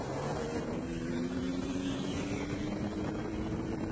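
Yamaha XJ6's inline-four engine accelerating hard under full throttle, its pitch climbing steadily, with wind rushing over the microphone.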